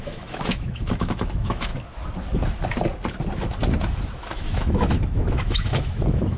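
Wind buffeting the microphone in a steady low rumble, with irregular splashes and knocks of water against a small boat at sea.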